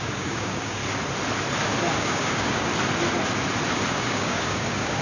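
Steady hiss of a rain and wind storm, growing a little louder about two seconds in, with a vehicle passing on the wet road.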